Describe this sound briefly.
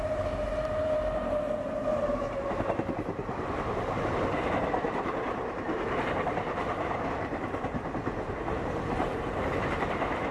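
WAP-7 electric locomotive and its passenger coaches passing at speed.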